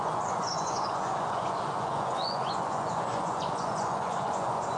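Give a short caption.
Birds chirping now and then over a steady rushing noise.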